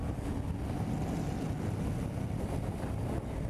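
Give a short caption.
Heavy wind noise on the microphone of a Yamaha MT-07 ridden at highway speed, about 120–145 km/h. The bike's parallel-twin engine drones steadily underneath in a high gear.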